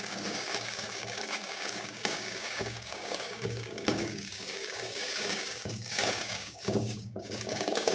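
Gift-wrap paper crinkling and rustling as a present is unwrapped by hand, with irregular crackles throughout.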